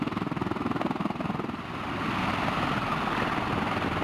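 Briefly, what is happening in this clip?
MV-22 Osprey tiltrotor aircraft running, its twin turboshaft engines and proprotors giving a loud, steady noise that changes character across several cuts, including a stretch heard from inside the cabin.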